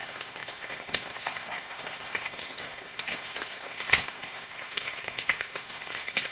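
Food frying in hot oil: a steady sizzle with scattered crackling pops, the sharpest about three and a half seconds in.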